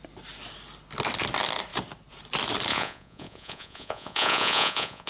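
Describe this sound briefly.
A deck of oracle cards being shuffled by hand.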